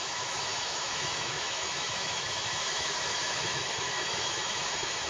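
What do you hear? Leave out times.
Helicopter turbine engine running on the ground: a steady high-pitched whine over a rushing hiss.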